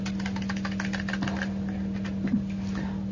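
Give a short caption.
A steady low electrical hum.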